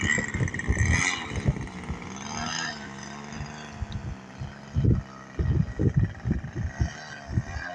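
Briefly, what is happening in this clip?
Nitro glow engine of a radio-controlled model airplane running at low throttle while taxiing.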